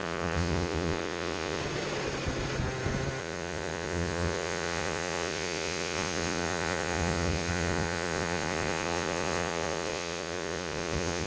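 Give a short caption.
Onboard sound of a kid kart's small two-stroke engine at racing speed.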